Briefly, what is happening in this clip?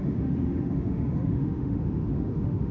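Cabin noise of a WestJet jet airliner in flight, heard from a window seat: a steady, even low rumble of engines and airflow.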